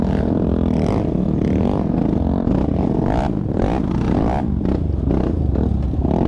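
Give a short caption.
Yamaha Raptor 700R quad's single-cylinder four-stroke engine revving up and down on a dirt trail, its pitch climbing and dropping as the throttle opens and closes, heard from a camera mounted on the machine. Scattered knocks and rattles come from the quad running over rough ground.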